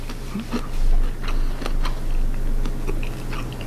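Mouth chewing a bite of rice topped with chili crisp, with irregular small crunches from the fried crispy bits.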